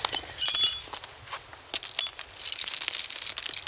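Metal wrenches clinking and ringing against each other, then a steel trailer safety chain rattling as it is picked up near the end.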